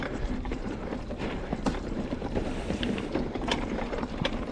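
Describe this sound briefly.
Mountain bike ridden along a rough trail: the tyres, chain and frame rattle and clatter with many small clicks and knocks.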